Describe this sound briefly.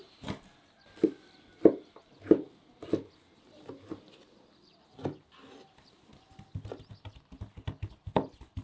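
Knife slicing and chopping raw animal fat on a wooden cutting board.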